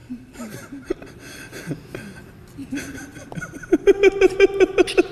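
People chuckling, breaking into a quick run of laughter about four seconds in.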